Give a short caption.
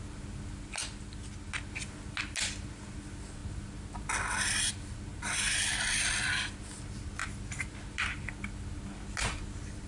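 Marker nib rubbing across paper in several short stretches of faint scratchy strokes, with a few sharp clicks as markers and caps are handled and a low steady hum beneath.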